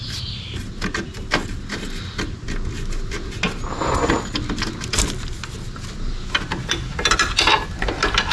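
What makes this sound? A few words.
impact driver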